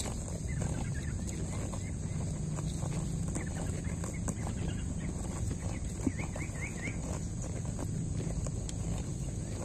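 Village cattle grazing: scattered soft clicks and crunches of grass being torn and chewed, with the odd hoof step, over a steady high hiss. Four quick high chirps about two-thirds of the way through.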